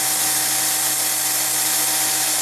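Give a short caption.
ShapeOko 2 CNC router's spindle running with a 3 mm two-flute end mill cutting 3 mm aluminium plate: a loud, steady whine with a high tone over the noise of the cut.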